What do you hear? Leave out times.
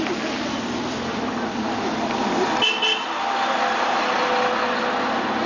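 Steady road and engine noise of a car driving through a town street. A car horn sounds.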